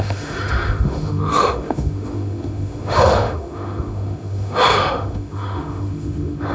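A person breathing heavily in short gasps, the two loudest breaths about three and five seconds in, over a faint steady low hum.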